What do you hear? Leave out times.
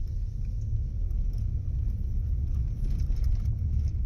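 Car cabin noise while driving slowly over a rough, wet forest road.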